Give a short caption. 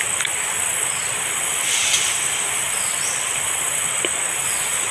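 Steady high insect drone over faint hiss.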